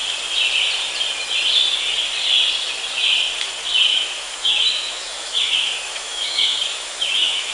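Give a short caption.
Outdoor chorus of calling animals.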